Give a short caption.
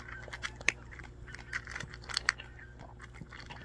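A cat crunching dry kibble from a bowl.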